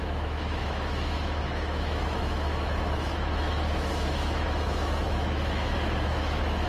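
Diesel multiple unit engine idling at the platform: a steady, loud low drone with an even rumble over it.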